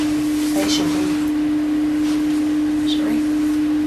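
A steady pure tone held at one mid-low pitch without a break, with faint room sounds beneath it.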